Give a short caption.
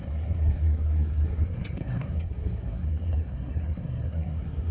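Freight train of tank cars rolling past, a low steady rumble heard from inside a car.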